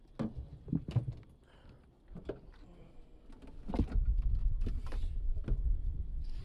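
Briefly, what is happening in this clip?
Scattered knocks and clicks of fishing gear being handled.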